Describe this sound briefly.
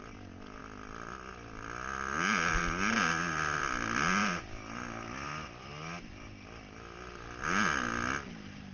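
Motocross bike engine heard from an onboard camera, revving hard and easing off again and again in rising and falling sweeps as the rider accelerates and brakes around a dirt track, with several louder surges.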